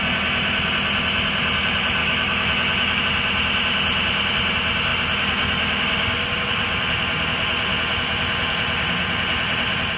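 John Deere 320D skid steer's diesel engine running steadily, with a bright high-pitched band of noise over its low drone. The sound cuts off abruptly just before the end.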